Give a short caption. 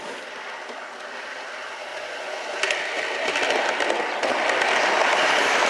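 Garden-scale model train running along outdoor track.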